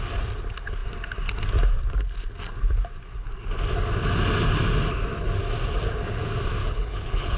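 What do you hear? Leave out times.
Strong wind buffeting the microphone of a helmet-mounted action camera, a loud unsteady rumble, with the hiss and scrape of skis running through snow.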